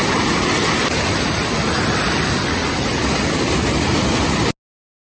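Steady rushing noise of surf breaking on the shore, heavy in low rumble, which cuts off suddenly into silence about four seconds in.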